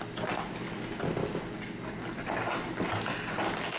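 Cardboard Lego set box being opened and handled: irregular scrapes, taps and rustles, busier near the end as a hand reaches inside the box.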